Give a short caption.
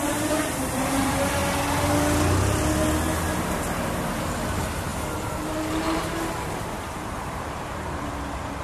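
Street traffic as a new Marcopolo Paradiso G8 double-decker coach drives past and pulls away, with a motorcycle alongside: a steady road and tyre rush under engine hum whose pitch slowly shifts.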